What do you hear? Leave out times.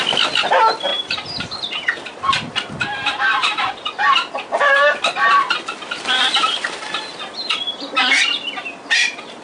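Farmyard chickens clucking and a rooster crowing, mixed with the rustle of a peacock shaking its fanned train.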